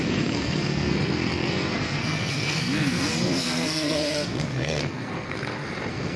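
Motocross dirt bikes racing past on the track, engines revving, with the pitch rising and falling repeatedly near the middle as the throttle is worked.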